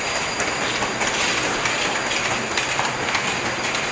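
Steady noise of a Taipei Metro train at an underground station platform, with the footsteps of passengers walking along the platform.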